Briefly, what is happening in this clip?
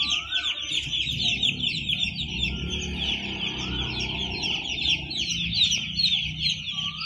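Hundreds of day-old broiler chicks peeping together in a dense, continuous high-pitched chorus, with a few lower single calls now and then.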